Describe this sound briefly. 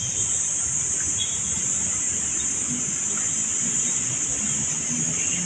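Steady high-pitched drone of insects, typical of daytime cicadas in the park trees.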